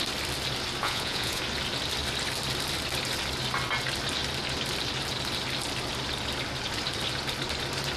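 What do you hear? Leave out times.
Starch-coated liver pieces dropped a few at a time into hot oil in a wok, the oil sizzling and bubbling steadily: the oil-blanching stage of a stir-fry. A steady low rumble from the gas wok burner runs underneath, with a few faint clicks from the pieces and utensils.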